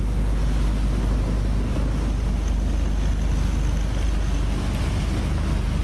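Steady wind roar on the microphone aboard a moving motorboat, over the drone of the boat's engine and rushing water.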